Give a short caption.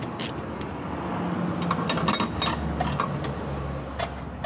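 Hand ratchet wrench clicking in runs of strokes, with scattered sharp metal clinks of tools and parts.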